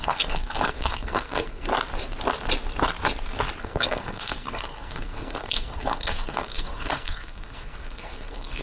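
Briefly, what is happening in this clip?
Close-miked eating: biting and chewing grilled sausages and mushrooms off wooden skewers, a continuous run of quick crunchy clicks.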